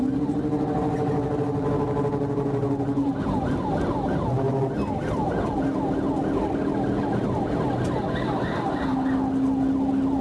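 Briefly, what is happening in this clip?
Police siren sounding a fast, repeating rise-and-fall yelp, heard from inside the pursuing patrol car, with a steady hum of engine and road noise beneath it.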